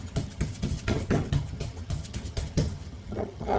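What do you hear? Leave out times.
Fingertips pressing and patting a ball of yeast dough flat on a floured wooden tabletop.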